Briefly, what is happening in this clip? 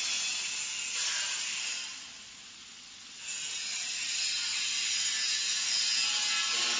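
Hand ratchet wrench clicking as a bolt on the heat press frame's bearing mount is tightened.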